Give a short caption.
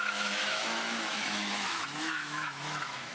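A car's engine revving hard and dropping back between turns while its tyres squeal and skid through the slides.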